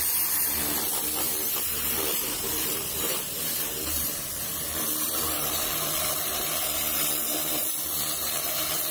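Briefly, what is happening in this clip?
Pressure washer running, its water jet hissing against a car's side step and lower body panels over a steady machine hum.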